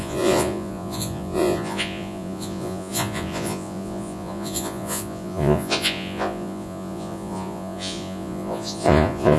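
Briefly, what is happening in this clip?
Scattered light clicks over a steady low hum.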